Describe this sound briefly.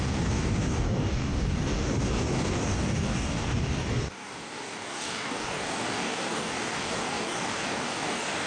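Whitewater rapids churning around a kayak, loud and rumbling close on the microphone.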